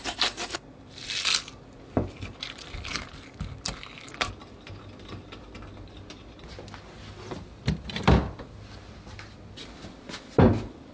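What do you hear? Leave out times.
Kitchen food-preparation handling sounds.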